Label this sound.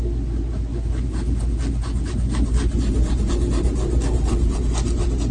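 paintbrush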